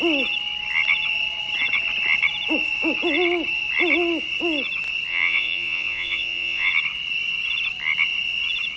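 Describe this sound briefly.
Frog chorus.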